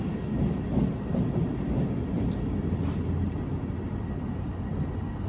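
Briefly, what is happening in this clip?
Stadler KISS double-decker electric train pulling into a station.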